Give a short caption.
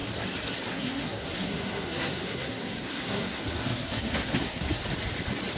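Steady rushing noise of wind and falling snow outside a window.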